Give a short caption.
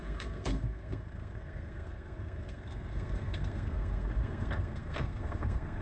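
Clicks and knocks from the motorhome's wooden cupboard doors being handled, over a low steady rumble.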